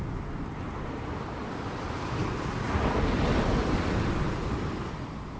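Ocean waves washing on a shore: a steady rush of surf that swells louder about two and a half seconds in and fades again near the end.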